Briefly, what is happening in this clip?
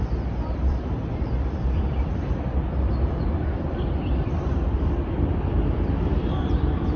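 Outdoor background ambience.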